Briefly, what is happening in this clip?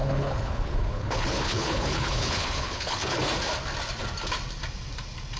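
A motor home's engine running steadily with a slightly rising pitch as it approaches.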